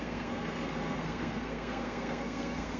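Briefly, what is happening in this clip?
Winery machinery running steadily: an even mechanical drone with a constant low hum under it.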